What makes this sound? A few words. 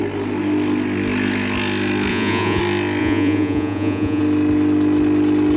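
espresso machine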